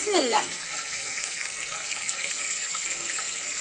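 Green chillies frying in hot oil in a kadai, giving a steady sizzling hiss.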